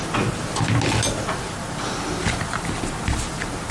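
Soft scattered taps and light knocks of a kitchen knife and pieces of bread dough on a table as the dough is cut and the pieces pulled apart, the strongest about a second in.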